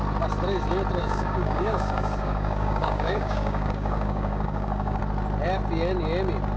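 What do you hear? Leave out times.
Steady low drone of a vehicle engine heard inside the cab while driving, with a man's voice talking on and off over it.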